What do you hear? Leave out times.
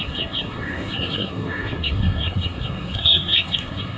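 Chickens clucking, with a steady run of short high chirps.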